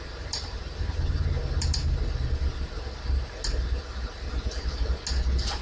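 Computer mouse clicks placing pen-tool anchor points: about six short sharp clicks at uneven intervals, two close together about two seconds in, over a low steady hum.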